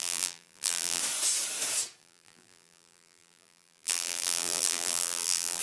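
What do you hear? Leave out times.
Compressed-air gravity-feed spray gun spraying primer onto a car fender.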